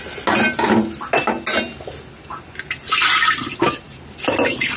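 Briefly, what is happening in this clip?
Metal ladle scraping and clinking against metal cooking vessels as cooked black bean dal is scooped into a pot of fried masala and stirred, with a sizzle as the wet beans meet the hot oil.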